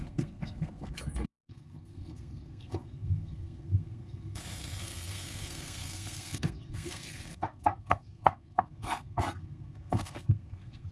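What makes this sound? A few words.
knife chopping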